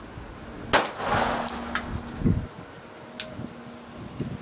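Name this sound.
pistol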